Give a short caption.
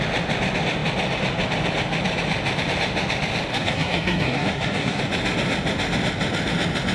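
Steam locomotive working steadily as it approaches.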